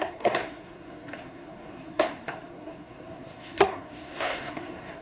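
Toy action-figure packaging of plastic and card being pulled and worked at by hand: a few sharp, scattered clicks and crinkles, with a short rustle near the end.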